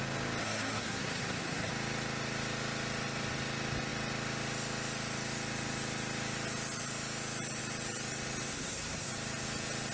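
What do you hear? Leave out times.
Pressure washer's small engine running steadily while water sprays from the wand onto a pickup truck.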